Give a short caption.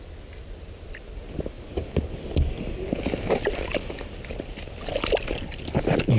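A bass splashing and thrashing in the water of an ice-fishing hole as it is pulled up and grabbed by hand.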